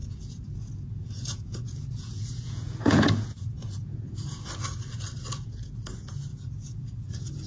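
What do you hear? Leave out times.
Light rustling and scraping of yarn and cardboard tubes being handled as yarn is threaded through holes and tied, over a steady low hum.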